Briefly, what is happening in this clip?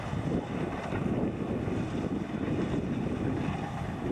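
Claas Lexion 770 Terra Trac combine harvester running steadily under load while harvesting corn, engine and threshing machinery together as one continuous drone. Wind buffets the microphone.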